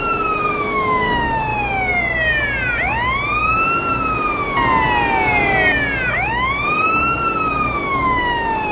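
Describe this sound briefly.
Bosnian police car siren sounding a repeating wail.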